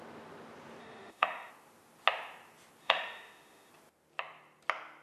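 Chef's knife cutting through ripe mango flesh and knocking on a wooden cutting board. There is a series of sharp, short knocks, about one a second, which starts after a moment of faint hiss and picks up pace near the end.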